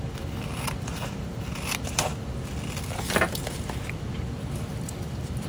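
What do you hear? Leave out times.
Paper scissors snipping through patterned paper glued to an envelope flap: a few short, quiet snips spread through the stretch.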